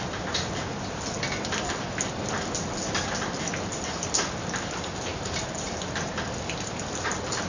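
Rain falling: a steady hiss with many irregular ticks of drops striking nearby surfaces.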